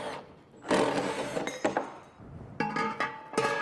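Cordless drill-driver running in four short bursts, each under a second, as it works fasteners on a steel garden-tractor fender pan being stripped down for sandblasting.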